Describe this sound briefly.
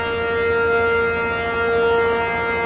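Outdoor warning siren finishing its wind-up.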